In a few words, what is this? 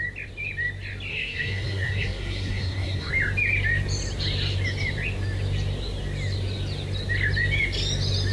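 bird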